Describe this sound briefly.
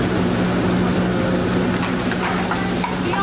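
Shrimp and mushrooms sizzling in hot oil in an aluminium sauté pan over a gas burner, over a steady low hum.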